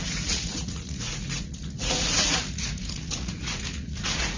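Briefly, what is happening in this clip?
Clear plastic wrapping crinkling and rustling in irregular bursts as a rolled diamond painting canvas is pulled out of it and handled.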